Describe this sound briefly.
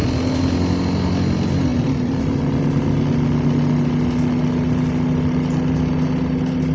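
Bus engine running at a steady speed, a continuous low hum with an even pitch, heard from inside the passenger saloon.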